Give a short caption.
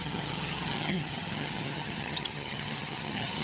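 Steady rush of surf breaking along a sandy beach, heard at ordinary loudness, with a low engine-like hum underneath and brief distant voices.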